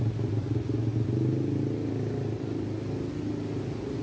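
Steady low rumble of a motor vehicle's engine running nearby, easing off slightly toward the end.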